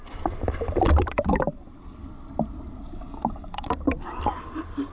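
A person diving headfirst into the sea close to a camera at the waterline: a splash about a second in, the loudest moment, then water sloshing and bubbling around the camera as it dips under the surface.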